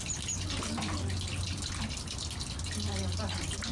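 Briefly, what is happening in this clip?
Water trickling and dripping, with many small scattered clicks over a low steady hum.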